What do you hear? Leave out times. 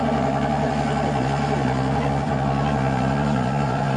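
Tatra 813 8x8 trial truck's diesel engine running steadily under load as the truck climbs a steep dirt slope.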